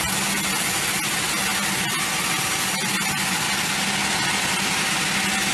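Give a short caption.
Sawmill band saw headrig running and cutting lengthwise through a large log.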